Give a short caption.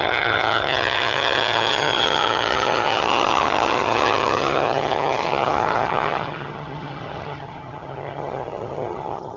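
Mitsubishi F-2B fighter jets' F110 turbofan engines running loud and steady on low landing approaches and touch-and-go passes.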